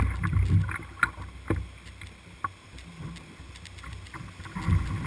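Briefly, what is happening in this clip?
River water rushing around a canoe in whitewater, with paddle strokes splashing and occasional short knocks.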